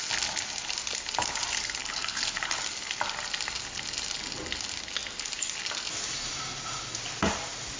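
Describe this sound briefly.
Egg frying in a non-stick pan, a quiet sizzle full of small crackles.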